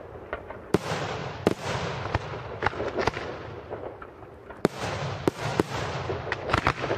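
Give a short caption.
Aerial firework shells bursting.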